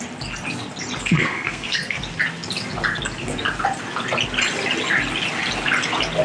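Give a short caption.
Chicken wings frying in hot oil in a wok.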